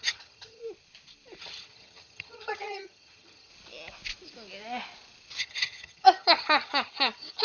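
A person laughing: a few short, scattered giggles and wavering vocal sounds at first, then near the end a fast, loud run of 'ha-ha-ha' laughter.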